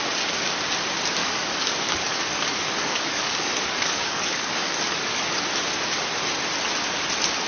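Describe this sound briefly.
Steady rushing of water from a small stream cascading over rocks.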